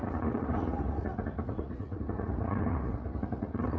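Fireworks going off in rapid succession, heard as a dense continuous rumble of many overlapping bangs and crackles with no single distinct bang standing out.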